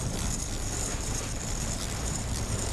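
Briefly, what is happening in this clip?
A boat under way: a steady engine drone mixed with water rushing and splashing past the hull and wind buffeting the microphone.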